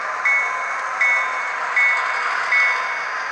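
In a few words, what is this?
model train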